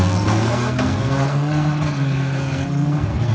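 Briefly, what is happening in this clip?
Demolition derby cars' engines revving hard, their pitch climbing and falling several times.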